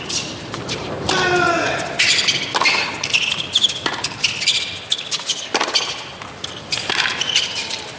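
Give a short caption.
A long tennis rally on a hard court.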